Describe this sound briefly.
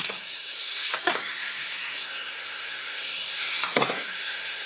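Wind-up toys, including a set of chattering teeth, running on a tabletop.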